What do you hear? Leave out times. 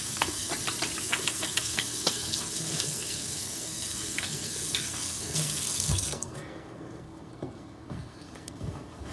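Kitchen faucet running into a stainless-steel sink as hands are washed under the stream, with small splashes.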